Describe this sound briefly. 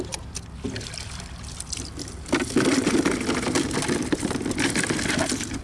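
Water splashing and dripping around a small boat as a wooden paddle reaches for a crawfish trap float and the net is worked, with scattered knocks against the hull.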